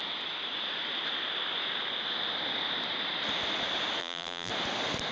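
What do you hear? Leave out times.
Ocean surf breaking and washing, a steady rushing noise.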